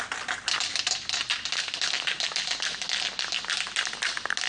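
Aerosol can of etch primer being shaken, its mixing ball rattling in quick, irregular clicks.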